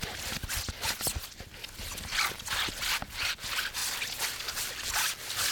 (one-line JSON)
{"title": "Currumbin Waters QLD, Australia - Squelching grass", "date": "2015-09-28 10:00:00", "description": "Children stamping and rubbing their feet through the wet grass on the playing field on a damp September morning.\nPart of a September holiday 'Sounds in Nature' workshop run by Gabrielle Fry, teaching children how to use recording equipment to appreciate and record sounds in familiar surroundings. Recorded using a Rode NTG-2 and Zoom H4N.", "latitude": "-28.15", "longitude": "153.46", "altitude": "2", "timezone": "Australia/Brisbane"}